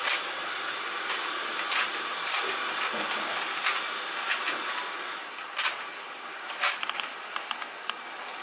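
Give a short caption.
3x3 Rubik's cube clicking as its plastic layers are turned one-handed: quick irregular runs of sharp clicks with short pauses between them.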